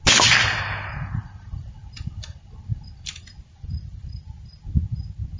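A single shot from a Marlin .22 LR rifle firing 40-grain rounds, a sharp crack about a third of a second in that dies away over about a second, as the bullet punches through a stack of tuna cans.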